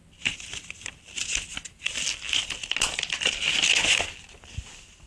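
Folded paper user manual being opened out and handled: irregular crinkling and rustling of paper, with sharp crackles, loudest from about one and a half to four seconds in.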